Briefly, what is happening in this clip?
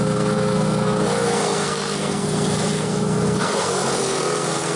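The 18 HP Vanguard engine of a Grillo G131 walk-behind tractor running at working speed, driving a Caravaggi BIO 150 chipper shredder as branches are fed through. The engine note is steady.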